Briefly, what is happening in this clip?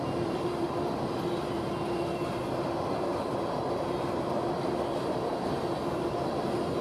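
Freight train cars rolling past at speed: a steady rumble of wheels on rail, with a steady tone running through it.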